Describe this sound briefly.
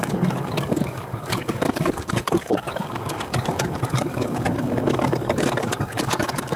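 Hand tools clicking and clinking against the MGB engine's cylinder head during spanner work to take the head off: many short, sharp metal clicks and knocks at an irregular pace.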